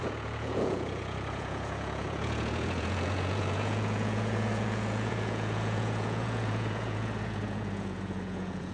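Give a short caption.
2002 Farmtrac 35's three-cylinder diesel engine running as the tractor drives.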